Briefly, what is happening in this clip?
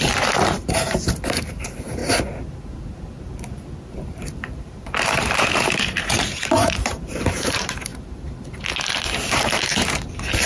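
Hands rummaging in a cardboard shipping box and handling paper and plastic cosmetic packaging: rustling and crinkling in several bursts with quiet gaps between them.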